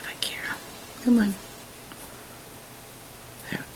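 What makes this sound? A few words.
whisper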